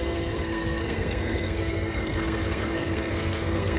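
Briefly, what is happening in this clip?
Tap water running steadily into a sink while dishes are washed, with a faint steady hum beneath it.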